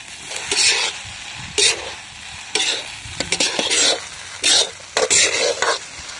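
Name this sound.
stirring utensils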